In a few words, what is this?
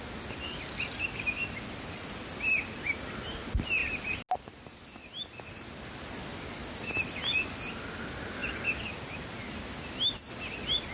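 bird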